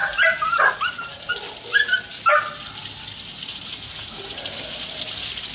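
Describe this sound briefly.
A small dog barking and yipping in three bouts of short, quick calls, over the steady sizzle of chili spice paste frying in oil in a wok.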